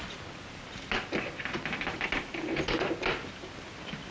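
Steamer trunk being rummaged through: a string of light, irregular clicks and knocks as things in its top tray and its metal fittings are handled.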